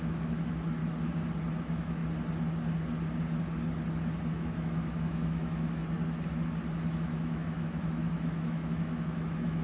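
Steady low hum with a faint even hiss underneath, unchanging throughout: the constant drone of a running machine or appliance in the room.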